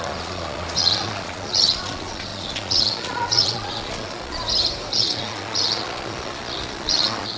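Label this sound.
bird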